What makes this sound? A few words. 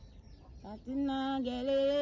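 rooster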